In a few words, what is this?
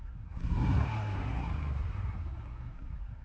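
motorcycle engine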